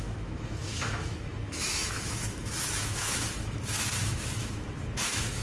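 Thin shopping bag rustling and crinkling in a series of short bursts as a capuchin monkey tugs at it and rummages inside.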